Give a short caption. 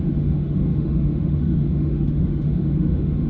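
Cabin noise inside a Boeing 737-700 taxiing on the runway: a steady, loud low rumble from its CFM56-7 jet engines at low thrust and from the airframe rolling, with no build-up of power.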